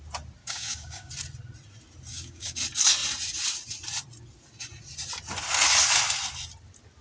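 Paper pages of a printed book rustling as a page is turned. The longest and loudest rustle comes a little before five and a half seconds in, after a few shorter rustles.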